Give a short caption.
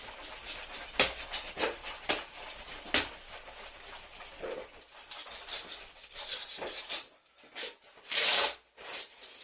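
A fast flurry of punches thrown in 14 oz boxing gloves.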